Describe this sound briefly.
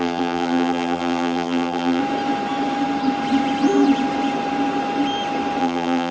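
Creality CR-X dual-extruder 3D printer printing: its stepper motors whir through short moves in shifting pitches over a steady high hum.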